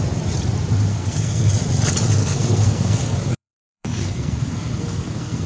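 Steady low rumbling background noise, broken by about half a second of dead silence roughly three and a half seconds in.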